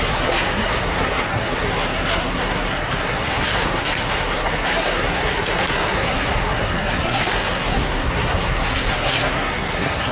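Wind buffeting the microphone outdoors: a steady low rumble, with faint scattered ticks.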